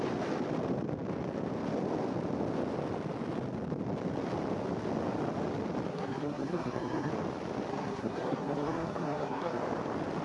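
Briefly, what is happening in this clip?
Steady rushing road and wind noise of a car moving at highway speed, with wind blowing over the microphone.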